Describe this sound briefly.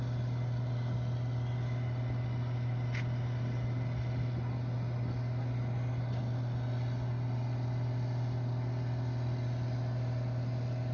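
A steady low engine drone running at constant speed, unchanging in pitch and level.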